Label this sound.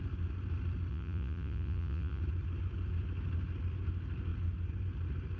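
motorcycle engine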